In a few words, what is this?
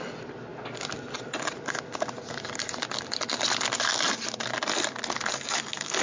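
foil wrapper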